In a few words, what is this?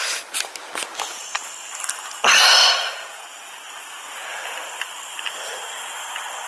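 breath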